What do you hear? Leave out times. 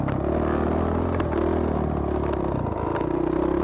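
Trail bike engine running under changing throttle as it is ridden over rough ground, its pitch rising and falling.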